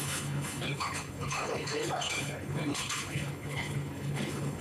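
Chopsticks and spoons clinking and tapping against ceramic ramen bowls and plates, a quick run of small clinks that is busiest in the first three seconds and then thins out.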